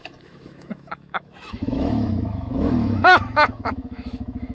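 Single-cylinder dual-sport motorcycle engines: engine noise swells about two seconds in as a bike rides up and slows, two short high-pitched sounds follow, then a steady, rapid thump of an engine idling.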